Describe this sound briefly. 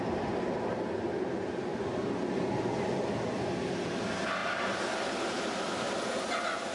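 Steel looping roller coaster train running along its track: a steady rumble and clatter.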